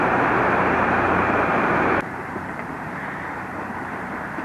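Steady traffic noise from the road bridge overhead, cutting off suddenly about two seconds in and leaving a quieter, even background.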